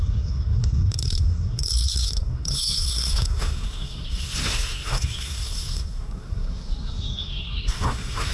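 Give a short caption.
Riverbank outdoor ambience: birds chirping and insects buzzing over a steady low rumble.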